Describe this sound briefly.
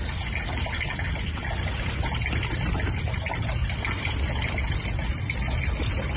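Steady rain falling, a continuous hiss with many small ticks of drops.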